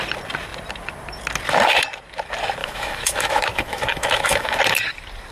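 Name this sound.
carabiner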